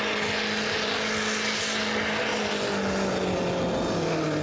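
Compact diesel pulling tractor running flat out under load as it drags a weight-transfer sled. The engine note holds steady at first, then its pitch falls in the last couple of seconds as the revs drop.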